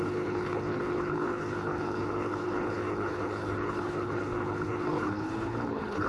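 Small single-cylinder engine of a Dax-style minibike running steadily under way up a slope. Its note wavers about five seconds in, then settles slightly lower and louder.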